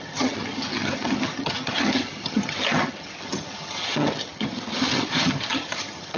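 Large cardboard box being opened by hand: flaps pulled back and folded with scraping and rustling of cardboard, and several sharp knocks and thumps.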